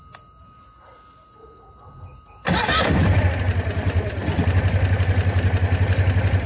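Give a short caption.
Citroën 2CV's air-cooled flat-twin engine being started by remote control.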